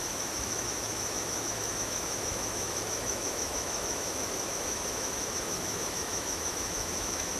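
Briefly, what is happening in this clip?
Crickets chirping in one steady, unbroken high-pitched trill over a soft, even background hiss.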